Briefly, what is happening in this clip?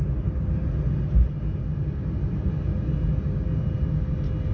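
Cabin noise of an Embraer E175 on its takeoff roll.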